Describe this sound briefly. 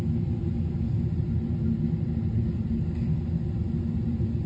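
Steady low rumble of a jet airliner's cabin, engine and airflow noise heard from a window seat during the descent to land. A few faint clicks sit over it.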